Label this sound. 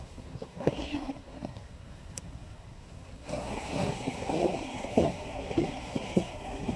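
fuse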